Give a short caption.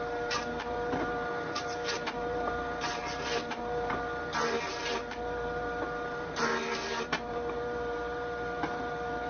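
Jointer running with a steady whine.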